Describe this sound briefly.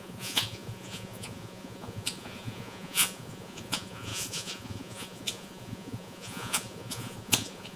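Close-up mouth sounds of someone biting and chewing boiled corn on the cob.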